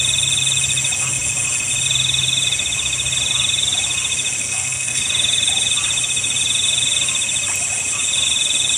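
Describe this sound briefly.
Night chorus of insects and frogs.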